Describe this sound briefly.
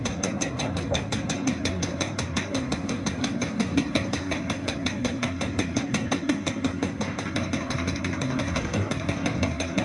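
Heavy diesel engines of a Hyundai crawler excavator and a loaded tipper truck running steadily at a quarry, a fast, even pulse in the engine sound throughout.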